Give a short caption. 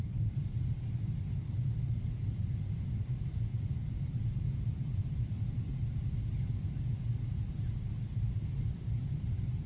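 Steady low rumble of cabin noise inside a Boeing 777 airliner in flight, from its engines and the air rushing past the fuselage, even throughout with no change in pitch.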